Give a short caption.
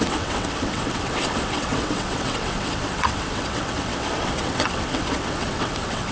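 Pencil sketching on paper, a faint scratchy sound of short strokes.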